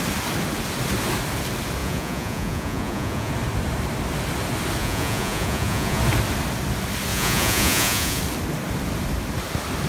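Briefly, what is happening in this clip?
Ocean waves surging over a rocky reef shelf and pouring back off its ledges in a steady rush.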